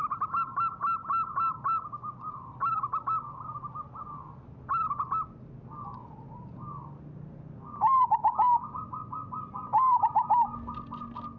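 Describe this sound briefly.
Zebra dove (perkutut) of the mega mendung colour type singing.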